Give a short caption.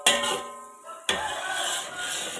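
Metal spatula scraping and knocking against a metal wok while stirring a thick chili sauce with fish.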